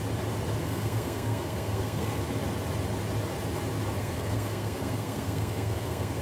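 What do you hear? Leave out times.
Steady low mechanical hum.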